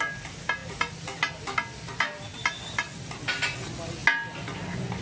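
Metal spatula clanking and scraping on a large flat iron tawa as meat is chopped and stirred. The ringing clanks come about three times a second, the loudest about four seconds in, and they thin out near the end.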